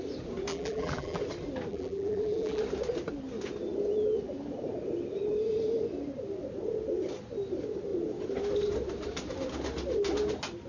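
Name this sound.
pigeon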